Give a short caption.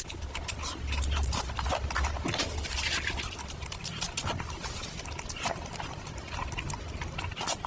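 Close-miked chewing of spicy mutton curry: wet mouth clicks and lip smacks, with now and then a louder sharp click.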